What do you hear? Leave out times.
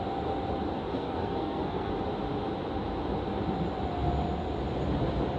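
Passenger train running between stations, heard from inside the car.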